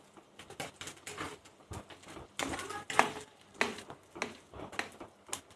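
Metal potato masher pressed repeatedly into soft roasted, peeled eggplant on a plate: faint, irregular soft squelches and light taps.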